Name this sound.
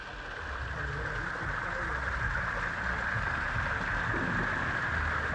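water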